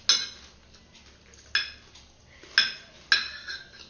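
Metal fork clinking and scraping against a glass plate, four sharp clinks with a brief ring, the last one the loudest.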